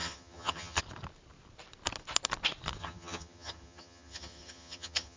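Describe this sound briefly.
Handling noise: irregular sharp clicks, rustles and scrapes as the camera and the stopped chainsaw are moved about.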